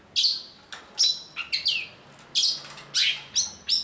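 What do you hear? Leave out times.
Caged long-tailed shrike (cendet) singing loudly.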